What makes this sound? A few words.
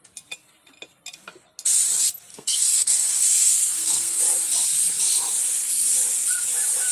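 hiss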